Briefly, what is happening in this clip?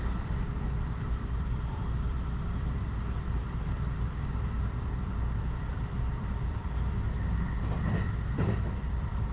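Electric passenger train running steadily, heard from inside the carriage: a continuous low rumble with a faint steady hum.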